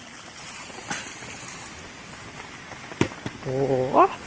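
Steady rain hissing down. About three seconds in there is a sharp click, and just after it a person makes a short vocal sound that rises in pitch.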